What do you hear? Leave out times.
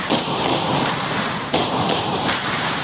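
Tinikling poles being tapped on the gym floor and clapped together by the seated pole-holders.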